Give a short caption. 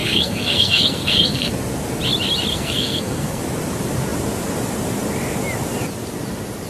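Blue-headed parrot (Pionus menstruus) calling.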